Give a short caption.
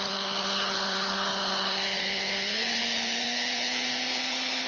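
Tiny .07 nitro glow engine in a Losi Mini 8ight RC truck running at a steady, high-pitched idle.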